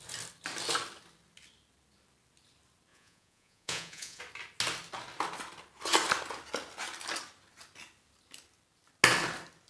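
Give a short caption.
Small cardboard mystery boxes being opened and handled along with crinkly plastic candy wrappers and toy packets.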